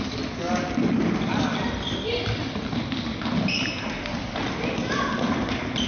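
A soccer ball kicked on a hardwood gym floor, a sharp thud about a second in, with children's indistinct shouts and calls echoing through the hall.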